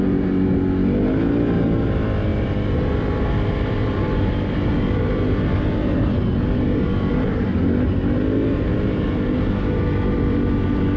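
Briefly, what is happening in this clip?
ATV engine running hard, its revs rising and falling several times.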